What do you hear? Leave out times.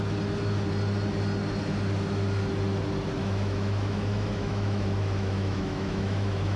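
Steady hum of running machinery: a loud, constant-pitched low drone with even overtones and no breaks.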